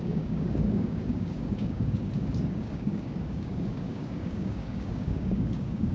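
Heavy rain pattering into standing floodwater on a street, a dense steady splashing of drops over a low rumble.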